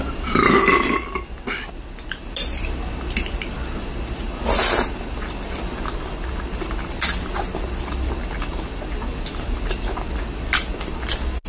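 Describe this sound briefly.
Close-miked eating of a spaghetti meal.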